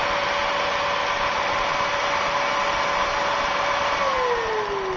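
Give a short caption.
Hand-held vacuum cleaner running, its outlet air driving a small homemade air engine.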